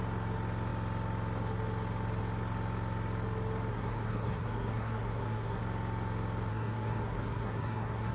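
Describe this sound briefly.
Wolfe Ridge Pro 28C log splitter's engine running steadily at an even speed, a constant low hum with a steady higher tone over it.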